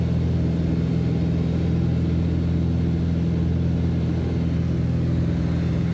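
Light airplane's engine and propeller running steadily at takeoff power as the plane climbs out after lift-off, heard from inside the cockpit as a loud, even drone.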